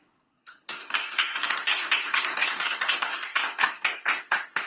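Audience applauding. The clapping starts about half a second in, thins out near the end and cuts off suddenly.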